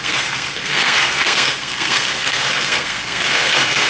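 Wrapped packaging being torn and crinkled open by hand, in crackling surges, the loudest about one and a half seconds in and another near the end.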